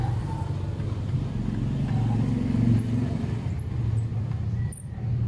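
Low, steady rumble of a motor vehicle's engine running, with a few faint sharp ticks near the end.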